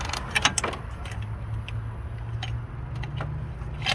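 Scattered light metallic clicks and clinks as a metal throttle cable bracket and its cables are handled and fitted over engine studs by hand. A steady low hum runs underneath and rises slightly in pitch about three seconds in.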